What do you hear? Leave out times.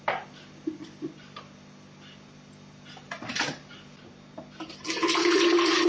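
Rustling and knocks from handling a drink-mix pouch and bottle.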